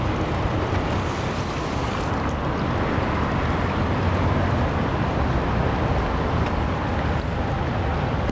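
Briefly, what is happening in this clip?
Steady rain falling and stormwater runoff running along a street gutter, a continuous watery hiss.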